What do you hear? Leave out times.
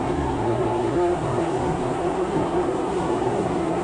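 Steady electrical hum of a standing Shinano Railway 115 series electric train, with a constant low tone.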